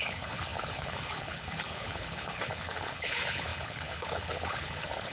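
A wooden spatula stirring thick curry in an aluminium pot, with quiet scraping, light knocks now and then, and faint simmering of the curry.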